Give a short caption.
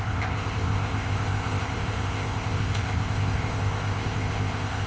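Heavy diesel engine of earthmoving machinery running with a steady low drone.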